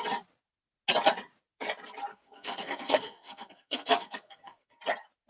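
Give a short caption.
Scratchy rubbing of a makeup brush worked over skin close to the microphone, in short irregular strokes with brief pauses between them.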